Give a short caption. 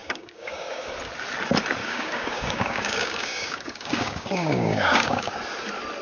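Mountain bike riding down a steep dirt and rock trail.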